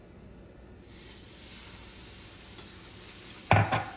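Water and taco seasoning sizzling in a hot nonstick skillet of browned ground beef, with a steady hiss that sets in about a second in as the water hits the pan, and a spatula stirring. One sharp, loud knock near the end.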